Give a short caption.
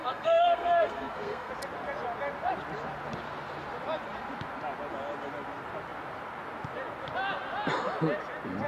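Players and coaches shouting short calls across an open football pitch during play, in separate bursts with quieter gaps, and a few sharp knocks of the ball being kicked.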